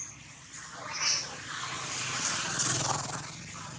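A baby macaque squealing in short, high-pitched cries, two of them in the first second and a half, over a low steady engine hum in the background.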